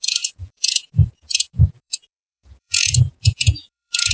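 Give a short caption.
Ratchet head of a torque wrench clicking in short bursts as the handle is swung back and forth, about a dozen quick runs of clicks with a few dull knocks, while a front brake caliper bracket bolt is run down and torqued.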